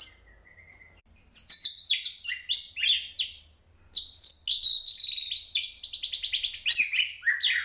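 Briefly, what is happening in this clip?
White-rumped shama singing.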